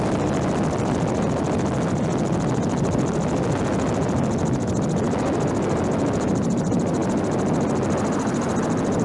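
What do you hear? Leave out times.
Helicopter running steadily, heard from aboard the helicopter carrying the camera: a constant rotor and engine noise.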